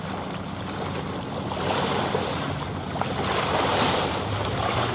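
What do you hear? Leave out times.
Wind buffeting the microphone over small waves washing on the shore, growing gradually louder.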